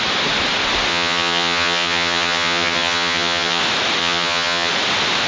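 Waterfall pouring: a steady, even rush of falling water.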